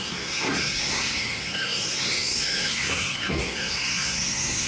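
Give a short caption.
Several radio-controlled saloon stock cars racing on a carpet track, their electric motors whining up and down in pitch as they speed up and slow for the bends. Frequent sharp knocks cut through.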